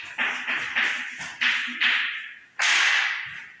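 Chalk writing on a blackboard: a series of short scratchy strokes, with a longer, louder stroke about three seconds in that fades out over most of a second.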